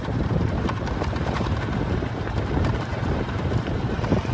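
A vehicle riding along a gravel road: a steady engine-and-tyre rumble with wind buffeting the microphone.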